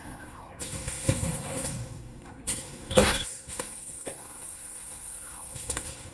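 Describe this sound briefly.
JC-450S-U automatic ultrasonic welding machine running through its box-forming cycle.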